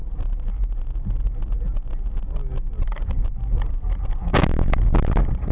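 Car engine and road rumble heard from inside the cabin by a dashcam. About four and a half seconds in comes a loud collision crash that lasts over a second.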